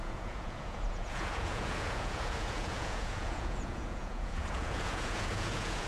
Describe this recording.
listening to the sea from the remains of abandoned military fortification